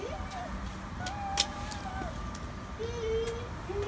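A toddler's voice making a few drawn-out, gliding sounds as he climbs concrete stairs, with a few light taps and a low steady rumble underneath.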